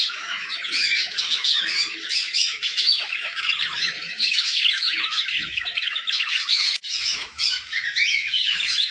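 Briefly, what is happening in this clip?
Budgerigars chirping and squawking.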